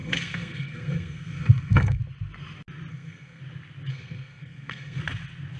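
Ice hockey play picked up by a camera inside the goal net: skate blades scraping the ice and sharp knocks of sticks and puck, over a steady low hum. The loudest knock comes about two seconds in, with others about a third of a second in and a few seconds later.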